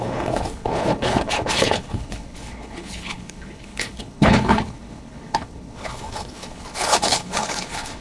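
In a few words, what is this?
shrink wrap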